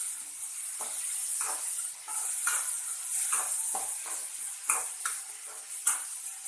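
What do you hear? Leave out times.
Chopped onions, green chillies and curry leaves sizzling in oil in a metal kadai, with a steady high hiss, while a spatula stirs them, scraping and knocking against the pan in irregular strokes.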